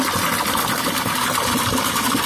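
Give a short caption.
A small engine running steadily.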